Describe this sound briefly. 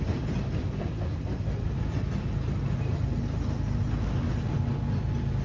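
Loaded coal cars of a freight train rolling past, a steady rumble with the clickety-clack of steel wheels on rail.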